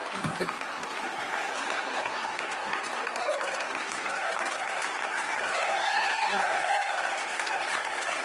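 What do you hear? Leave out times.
Studio audience clapping and laughing after a punchline.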